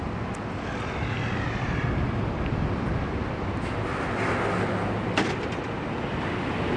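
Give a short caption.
Outdoor traffic noise: a steady low rumble of vehicles, with a few sharp clicks.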